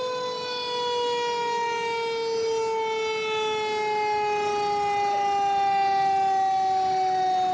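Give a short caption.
Rescue squad emergency vehicle's siren wailing.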